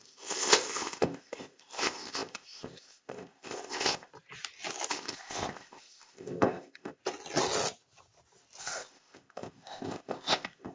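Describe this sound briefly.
Cardboard toy box and its paper packing being handled and pulled open by hand.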